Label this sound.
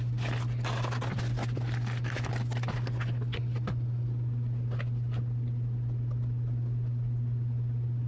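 packaging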